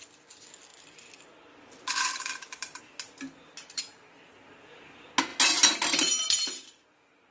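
Popcorn kernels and the aluminium pressure cooker clinking and rattling in two short spells, about one and a half seconds in and again, louder, near five and a half seconds in.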